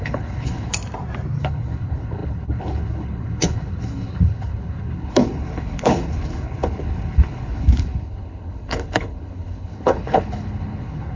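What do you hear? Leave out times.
Scattered sharp clicks and taps of plastic trim clips being handled and snapped into place around a car's fuel filler door, over a steady low rumble.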